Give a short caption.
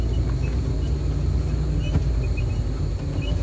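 Off-road 4x4's engine running steadily at low revs while it drives a rough dirt forest track, heard from inside the cab, with a few sharp knocks and rattles from the vehicle over bumps.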